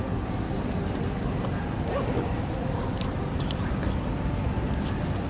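Steady outdoor background noise, a low hum and hiss like distant traffic, with a faint steady high whine and a few faint ticks.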